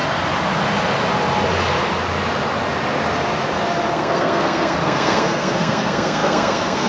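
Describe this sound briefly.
Airbus A318's twin CFM56 turbofan engines passing on final approach with the landing gear down.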